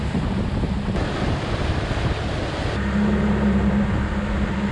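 Yamaha 40 hp outboard motor running steadily at speed, with wind rushing over the microphone and water noise from the hull and wake. About three seconds in, the engine's steady tone comes through much louder and closer.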